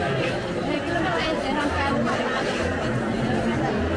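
Chatter of many voices at a busy traditional market, vendors and shoppers talking over one another at a steady level.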